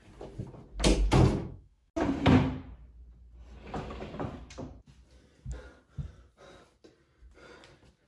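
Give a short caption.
Doors being handled in a house.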